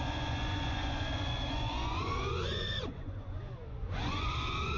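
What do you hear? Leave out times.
iFlight CineLog35 cinewhoop's motors and propellers whining, the pitch rising and falling with the throttle.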